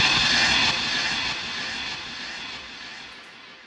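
A steady rushing noise that fades away over about four seconds.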